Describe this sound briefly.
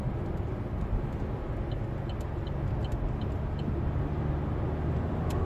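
Steady in-cabin driving noise of an Opel Insignia's 2.0-litre A20DTH diesel car cruising at about 90 km/h on the motorway: a low, even engine and tyre rumble. The engine is running with its diesel particulate filter mid-regeneration.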